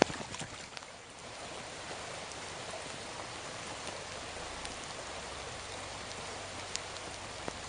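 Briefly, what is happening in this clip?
Rain pattering on a shallow, flowing stream: a steady hiss of water with scattered sharp drip ticks.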